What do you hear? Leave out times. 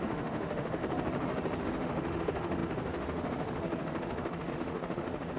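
Helicopter rotor chopping steadily as it hovers, a fast, even beat of blade slaps.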